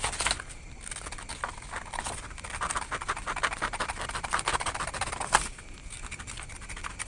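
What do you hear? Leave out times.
Scissors cutting out a paper sewing pattern: a faint, irregular run of short snips and scratches, with the paper rustling as it is moved.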